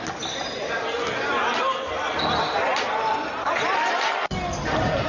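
Live basketball game sound in a gym: a ball bouncing on the court and indistinct voices of players and spectators, echoing in the hall. The sound changes abruptly about four and a half seconds in, to a different game's noise.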